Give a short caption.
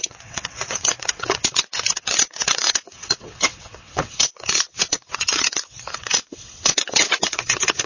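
Small metal tools clicking and clinking against an old wooden drawer side and the workbench as carpet tacks are pried and pulled out with a tack lifter and pliers.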